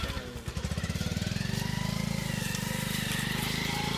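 Motorcycle engine running steadily as the bike pulls away, with an even, rapid firing pulse.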